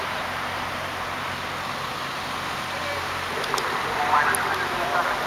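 Steady outdoor background noise with faint, distant voices of people talking, most noticeable near the end.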